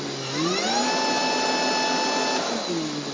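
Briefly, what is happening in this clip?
Hydraulic drive of a Magirus fire-engine aerial ladder running with a steady mechanical whine as the ladder lowers its basket.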